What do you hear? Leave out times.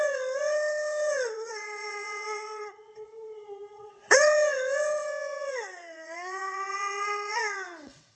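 Siberian husky howling: a series of long howls that rise and fall in pitch, with short pauses for breath between them.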